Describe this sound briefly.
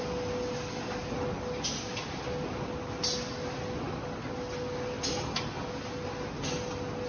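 Automatic flexo printer slotter die-cutter carton line running, its conveyors carrying printed corrugated boards to the stacker: a steady machine din with a constant hum tone.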